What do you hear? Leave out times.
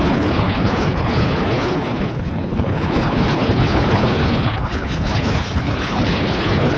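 Rushing wind and tyre noise on the camera microphone of an electric go-kart driven at speed, with no engine note, swelling and dipping through the corners.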